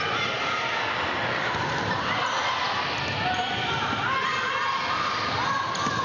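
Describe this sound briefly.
Live gym sound of an indoor volleyball rally: many overlapping voices of players calling and shouting, echoing in a large hall, with repeated sharp hits of the ball.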